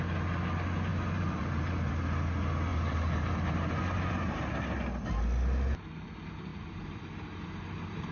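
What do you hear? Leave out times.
LiuGong crawler bulldozer's diesel engine running steadily under load as the dozer pushes a blade of soil.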